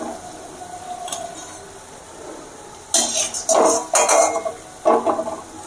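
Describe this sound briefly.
Perforated steel frying spoon clinking and scraping against a metal kadai as fritters are lifted out of the hot oil.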